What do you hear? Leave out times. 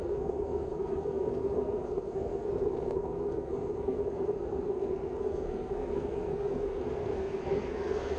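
Steady wind rush and tyre-on-road noise on a road bike's action camera at about 29 km/h.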